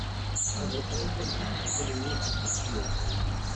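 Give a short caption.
Many small birds chirping.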